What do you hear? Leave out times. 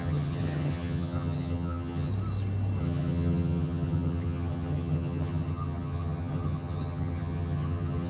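Steady low engine drone that holds its pitch throughout, with faint short high chirps now and then.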